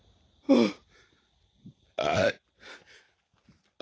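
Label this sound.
breathing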